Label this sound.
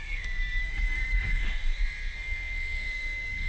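RC plane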